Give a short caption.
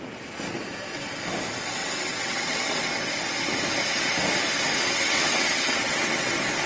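Ground firework fountains (flower pots) spraying sparks with a steady rushing hiss.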